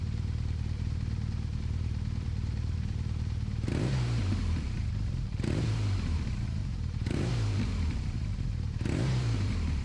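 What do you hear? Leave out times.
BMW R1200RT's air- and oil-cooled boxer twin breathing through its factory Akrapovic silencer, free-revved in neutral.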